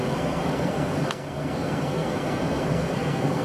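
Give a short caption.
Okuma Howa 2SP-V55 vertical CNC lathe running with a steady mechanical hum made of several low tones while its turret ram travels upward.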